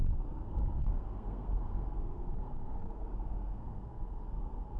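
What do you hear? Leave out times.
Car driving slowly on a suburban street, heard from inside the cabin: a steady low rumble of engine and tyre noise.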